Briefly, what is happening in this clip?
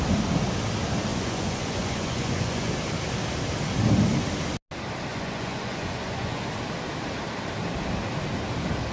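Thunder rumbling over a steady hiss of rain.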